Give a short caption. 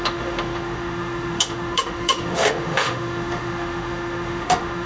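Belt-driven wood lathe running with a steady hum and a few light knocks as a snooker cue shaft spins.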